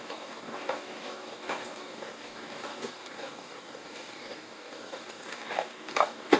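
Scattered footsteps and light knocks of a person moving about a small room, with a louder cluster of several sharp knocks about six to six and a half seconds in.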